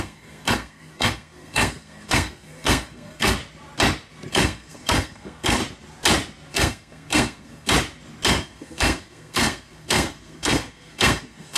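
Hammer striking the head of a new pin on a Porsche 996 window regulator arm, about two steady blows a second, some two dozen in all, then a few quick lighter taps near the end: the pin head is being peened flat so the pin does not move.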